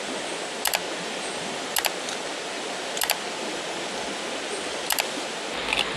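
Steady rush of a shallow river flowing over rocks, broken four times by sharp double clicks spaced a second or two apart.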